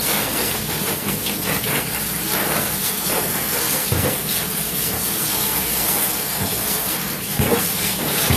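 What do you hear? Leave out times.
A few irregular knocks and clatter.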